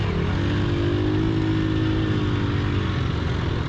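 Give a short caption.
Dirt bike engine running while being ridden along a trail, its pitch rising and falling again and again as the throttle opens and closes.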